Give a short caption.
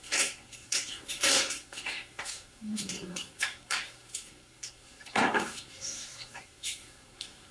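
Forks clinking and scraping on ceramic plates during eating, with noodles being slurped in several short noisy bursts.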